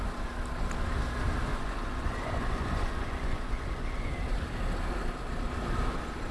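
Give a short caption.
Motorcycle riding at speed: steady, loud wind rush over the microphone and road noise, with a faint engine hum underneath.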